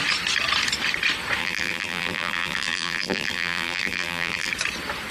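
Cutlery and china clinking at a dinner table: a steady run of small, irregular clicks and clinks as dishes and utensils are handled.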